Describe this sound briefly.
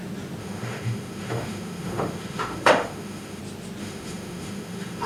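Kitchenware being handled.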